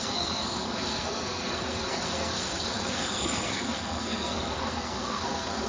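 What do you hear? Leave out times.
Ikarus Eco 8 electric RC helicopter in flight: a steady, high, buzzing whine from its motor and rotor drive.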